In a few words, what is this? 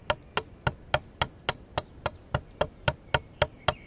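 chopping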